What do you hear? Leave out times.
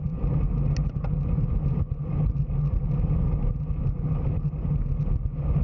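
Steady road and wind noise from travel along a street, with a constant low hum running under it and a few faint clicks.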